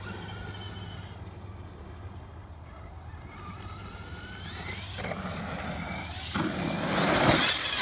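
Electric motor of a large 1/7-scale RC monster truck whining, rising in pitch as it accelerates about four and a half seconds in. Then a louder rush of tyres churning loose dirt as the truck launches off a jump near the end.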